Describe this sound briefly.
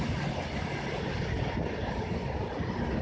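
Loaded open freight wagons rolling past at speed.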